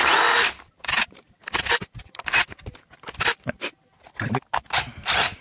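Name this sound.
screwdriver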